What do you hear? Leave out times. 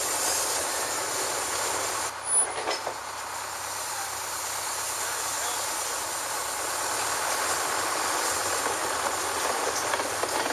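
Small Plymouth narrow-gauge industrial locomotive running steadily as it moves along the track.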